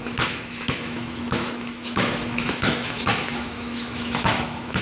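A Wilson basketball being dribbled on a concrete court: a steady run of sharp bounces, about two a second, over a faint steady hum.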